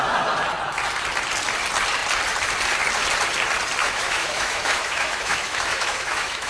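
Audience applauding, a dense, even clapping that cuts off abruptly near the end.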